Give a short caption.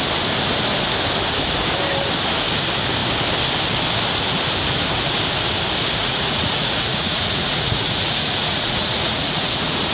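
Heavy hurricane swell breaking over rock ledges: a steady, unbroken roar of white water with no single crash standing out.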